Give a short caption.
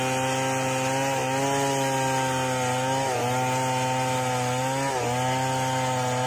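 Stihl 070 two-stroke chainsaw cutting into a felled mahogany log under load.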